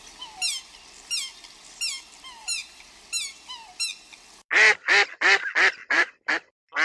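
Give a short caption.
A run of farm animal calls, one kind after another.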